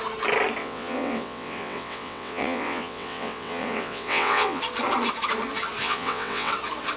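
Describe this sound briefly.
A litter of five-week-old Lhasa Apso puppies play-fighting, with many short overlapping growls, yips and squeaks.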